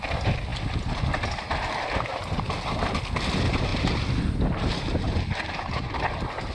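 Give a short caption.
Wind buffeting the microphone of a bike-mounted camera, over the rumble of mountain bike tyres running fast down a dirt trail strewn with loose stones. The noise is steady, with a few brief dips.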